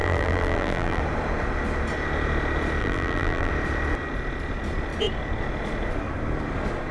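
Honda CBR 250R's single-cylinder engine running steadily while riding at a constant speed.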